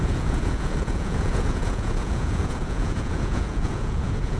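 Motorcycle engine running steadily on the move, mixed with wind rush on a helmet-mounted microphone.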